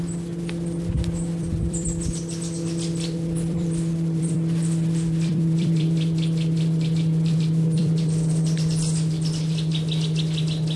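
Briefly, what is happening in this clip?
A steady low hum.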